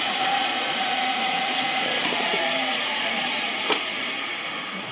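A wood blank spinning on a lathe with a hand-held wheel-type texturing cutter pressed against it, giving a steady buzzing whine that eases off near the end. A single click comes about four seconds in.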